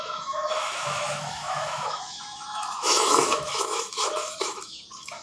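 A man slurping and chewing ramyun noodles, breathing heavily through the nose, with a louder slurp about three seconds in.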